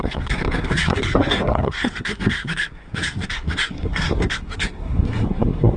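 Chinstrap penguin giving its ecstatic display call, head stretched skyward and flippers spread: a loud, harsh braying of rapid repeated notes that carries on for several seconds.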